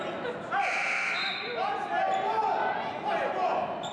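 Drawn-out shouted calls from the crowd and players over general chatter, ringing in a gymnasium, with a basketball bouncing on the hardwood floor. There are three long calls: one about a second in, one at about two seconds, and one at about three and a half seconds.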